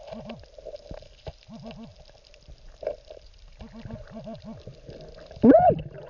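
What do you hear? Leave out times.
Underwater gurgling of a diver's breathing bubbles, coming in short repeated runs over a steady hum.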